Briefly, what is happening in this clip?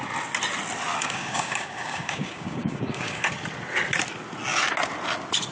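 Skateboard wheels rolling over rough concrete, with sharp clacks and knocks scattered throughout.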